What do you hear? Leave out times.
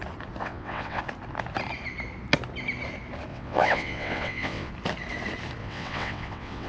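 Scattered sharp clicks and crackles with rustling, from a wood fire burning in a log stove and gear being handled in a backpack.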